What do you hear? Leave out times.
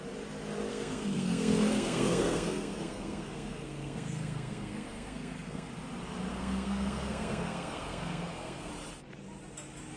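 Road traffic: motor vehicles passing by.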